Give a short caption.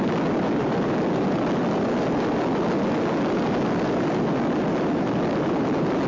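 Steady, loud rush of airflow around a glider's cockpit in flight, with no engine note.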